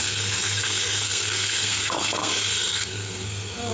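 Ginger, garlic and onion paste tipped into hot oil in an aluminium pot, sizzling loudly as it is stirred with a wooden spatula. The sizzle drops away suddenly about three seconds in.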